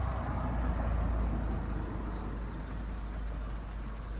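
A power tool's blade cutting slots into the plastic sewer-pipe Y fitting of an RV: a steady motor hum with a rasping cutting noise, loudest in the first second and a half.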